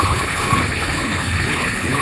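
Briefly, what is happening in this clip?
Kawasaki SX-R 800 stand-up jet ski's two-stroke twin with a TBM dry pipe exhaust, running under way, its pitch rising and falling as the throttle changes through turns. Water spray and wind hiss run underneath.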